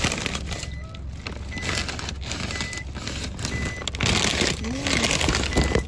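Plastic snack packet crinkling and rustling over a steady low rumble of car road noise.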